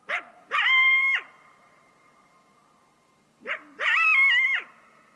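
Coyote barking and howling: a sharp bark, each of the first two followed by a short high-pitched howl, the second howl wavering, then a lone bark near the end.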